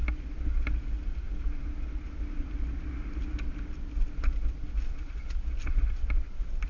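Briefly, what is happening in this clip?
Mountain bike ridden along a leaf-covered dirt trail: a steady low rumble of tyres and wind on the camera microphone.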